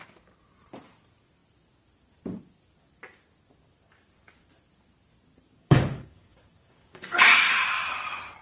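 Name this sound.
insect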